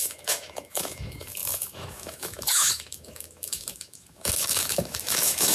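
Crinkling and tearing of a footy trading card pack's wrapper as it is opened by hand: a few short rustles, then a longer stretch of dense crinkling in the last two seconds.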